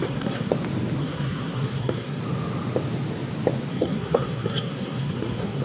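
Dry-erase marker writing on a whiteboard: short, faint squeaks of the felt tip dragging on the board, with small ticks as the marker is set down and lifted.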